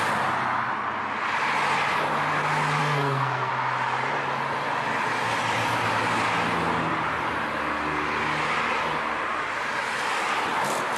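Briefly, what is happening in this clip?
A stream of cars driving past one after another at cruising speed: a steady rush of tyre and road noise with engine notes that rise and fade as each car goes by.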